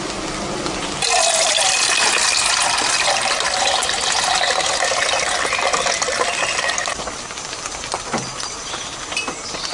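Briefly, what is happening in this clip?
Wet woodland ambience: scattered water drips ticking over a soft hiss.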